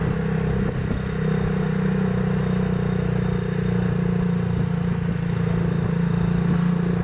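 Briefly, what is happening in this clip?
Motorcycle engine running while riding in traffic.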